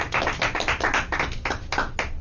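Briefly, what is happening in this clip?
Hands clapping in a short round of applause.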